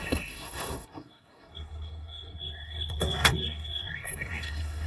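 Small birds chirping and calling in short high notes, over a low wind or handling rumble on a handheld microphone, with a sharp knock about three and a half seconds in.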